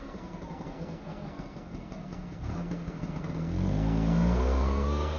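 Motor scooter engine running as it rides through, then accelerating about three and a half seconds in, rising in pitch and getting louder.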